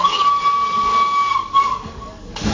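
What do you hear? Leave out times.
Steam whistle of Flying Scotsman.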